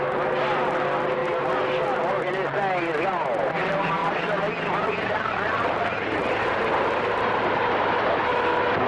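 CB radio receiver on channel 28 full of skip static, with faint garbled distant voices under the hiss and steady heterodyne whistles from overlapping signals; a warbling tone wavers up and down about two and a half seconds in, and a new steady whistle comes in near the end.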